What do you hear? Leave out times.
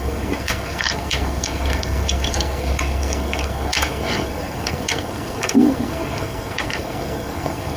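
Rubber bands being stretched and snapped around a smartphone to clamp its freshly glued LCD screen while the glue sets: faint, scattered light clicks and snaps.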